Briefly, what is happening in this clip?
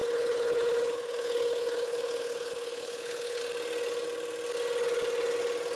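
DeWalt DW788 scroll saw running, its blade cutting a pattern in quarter-inch Baltic birch plywood, with a steady mechanical hum.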